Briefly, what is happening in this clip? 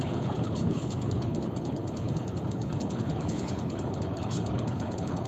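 Diesel engine of a Pakistan Railways RGE-class locomotive chugging steadily under way, heard up close beside the engine as the train rolls along.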